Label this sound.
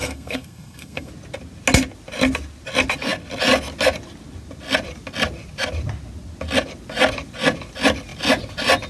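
carving tool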